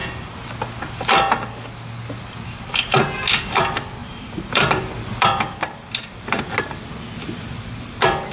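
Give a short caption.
Irregular clicks and knocks of metal parts being handled and rubber fuel hoses being pushed aside while a hand works at a mower engine's starter mounting, over a low steady hum.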